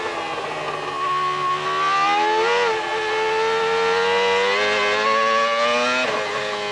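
Arrows-Hart 3.0-litre V10 Formula One engine heard from onboard the car. Its note falls at first as the car slows, then climbs with a brief kink about two and a half seconds in. It drops sharply on an upshift about six seconds in and then holds steady.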